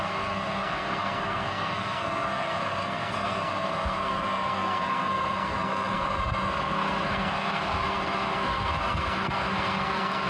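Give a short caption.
Battery-electric two-wheel tractor pulling a moldboard plow: a steady whine from its electric motor and gear drive, made of several held tones, growing louder as it comes closer.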